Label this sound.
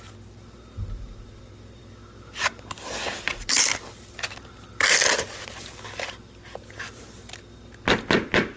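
rustling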